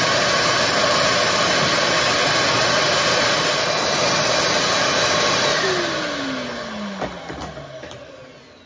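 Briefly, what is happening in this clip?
Scattered scrapes and clicks as rust grit is cleared by hand from the bottom channel of a steel car door.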